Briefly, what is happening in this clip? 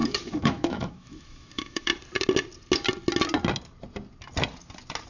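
Popcorn kernels popping in a lidded pan on a hot stove: scattered sharp pops.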